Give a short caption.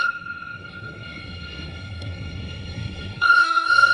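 Class 060-DA (LDE2100) diesel-electric locomotive sounding its high-pitched whistle-horn.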